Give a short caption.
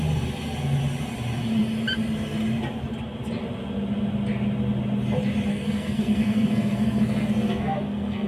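Large rotating steel drum and its drive running with a steady low hum that swells and eases a little.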